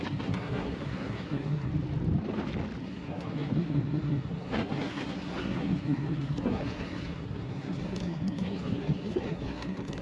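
Boat engine rumbling under wind buffeting the microphone, with a brief sharp knock about halfway through.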